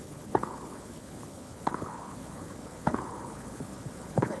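Tennis rally: racquets strike the ball about every 1.2 seconds, each hit a sharp pop with a brief ring, with fainter bounces and footfalls between and a quicker run of knocks near the end.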